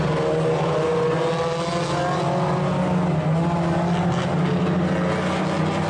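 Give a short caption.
Several oval-track saloon race cars running hard around the circuit, their engines overlapping and rising and falling in pitch as they accelerate, lift off and pass.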